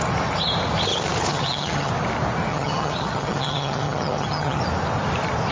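House sparrows chirping: short, high chirps scattered through, the loudest about half a second in, over a steady low background rumble.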